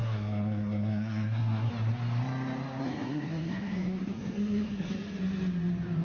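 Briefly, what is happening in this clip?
Renault Clio race cars' engines revving hard through a slalom, the pitch climbing and dropping over and over as the drivers accelerate and lift between cones. Several runs are cut together.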